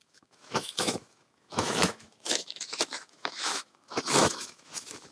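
Plastic bubble wrap crinkling and tearing in a series of irregular crackly bursts as it is pulled off a new motorcycle windscreen.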